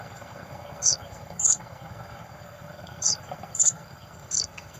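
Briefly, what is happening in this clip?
Sparrow nestlings begging.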